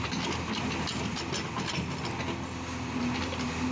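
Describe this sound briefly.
JCB 3DX backhoe loader's diesel engine running steadily as the backhoe bucket digs into a heap of earth.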